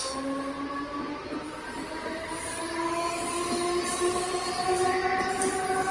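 A Mumbai suburban electric multiple-unit local train gathering speed: its traction motors whine in a stack of tones that rise steadily in pitch, over wheel and rail noise. A high hiss swells near the end.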